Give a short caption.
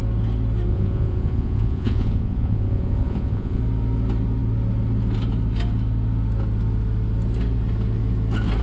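Diesel engine of a 3-tonne JCB mini excavator running steadily under digging load, heard from inside the cab as a deep, constant hum. Now and then a sharp knock sounds as the bucket works through stony soil.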